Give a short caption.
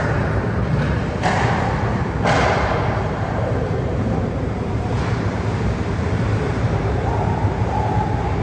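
Ice hockey game sounds echoing in a rink: about half a dozen sharp knocks and scrapes of sticks, puck and skates on the ice and boards over steady arena noise.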